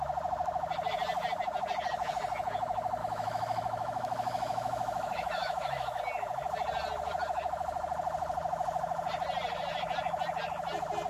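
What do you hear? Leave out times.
Fire engine siren heard from inside the cab: one loud, steady tone pulsing very fast. Beneath it the truck's engine climbs and drops in pitch several times as it accelerates and shifts gear.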